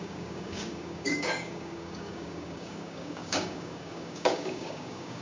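Steel kitchen utensils clinking and knocking together in a handful of short, separate clinks: the first comes about a second in, and several come close together near the end.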